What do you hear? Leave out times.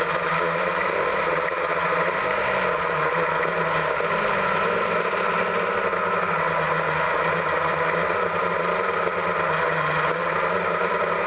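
Drone's electric motors and propellers running steadily in flight, a constant multi-tone whine that wavers slightly in pitch, heard close up from the onboard camera.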